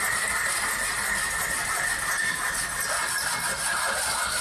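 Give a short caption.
Hacksaw cutting through a small brass part clamped in a bench vise.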